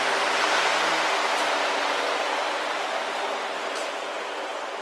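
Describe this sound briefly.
A power saw cutting 2x6 pine tongue-and-groove decking boards, running steadily through the wood.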